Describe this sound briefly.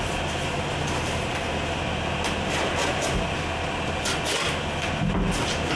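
Plastic packaging of a RAM module being handled and opened.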